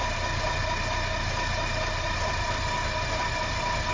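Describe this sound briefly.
Freshly overhauled Lycoming O-360 being turned over by its electric starter in one long continuous crank to pre-oil the engine, a steady whine that picks up speed in the first moment.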